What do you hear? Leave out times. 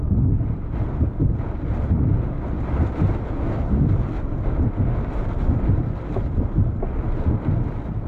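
Strong gusty storm wind buffeting the microphone.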